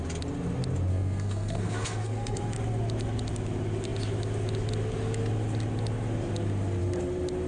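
Diesel drivetrain of a 2001 New Flyer D40LF transit bus heard from inside the cabin while driving: a steady low hum with whining tones that rise and fall, and frequent clicks and rattles from the bus body.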